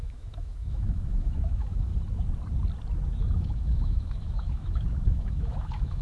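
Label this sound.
water lapping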